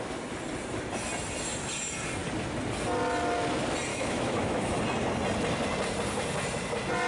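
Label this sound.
freight train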